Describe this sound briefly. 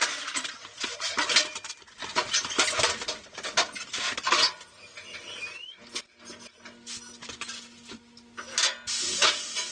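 Pneumatic motorcycle lift table being worked.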